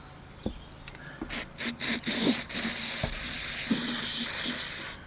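Aerosol can of carb cleaner spraying: a steady hiss of about four seconds that cuts off, then a short second burst near the end. A few light knocks of handling come before it.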